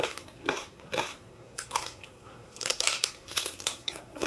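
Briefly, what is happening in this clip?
Biting and chewing of a large gelatinous sea cucumber: a steady run of wet, crunchy bites and mouth sounds.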